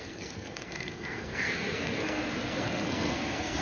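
Wind and surf noise on a beach, growing louder about one and a half seconds in, with a few short high calls near the start.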